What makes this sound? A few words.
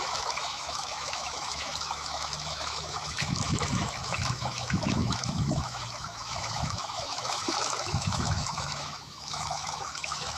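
trickling water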